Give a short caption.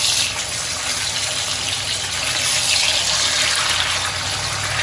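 Ham and bologna frying in bacon grease in a cast iron skillet.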